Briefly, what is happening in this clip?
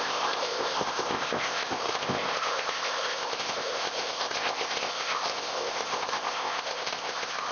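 Fairmont rail speeder running along the track at speed: a dense, steady rattle of its steel wheels on the rails and its motor, with a faint whine that rises and falls.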